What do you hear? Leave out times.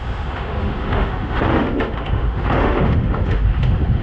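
Plow truck driving over a snow-covered road: a steady low engine and road rumble.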